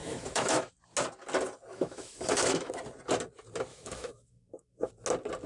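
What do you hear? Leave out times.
An LED TV panel's black frame being pried off with a thin metal tool: irregular clicks, scrapes and short rattles of the frame against the panel.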